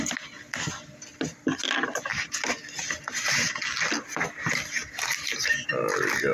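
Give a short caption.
A cardboard box and its plastic packaging being opened by hand.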